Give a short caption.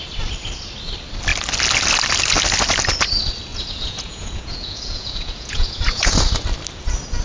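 Songbirds chirping and singing throughout, with a few brief bursts of splashing from a bird bathing in a shallow pool. Several sharp knocks.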